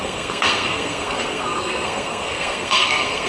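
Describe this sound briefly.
Badminton rackets striking a shuttlecock in a rally.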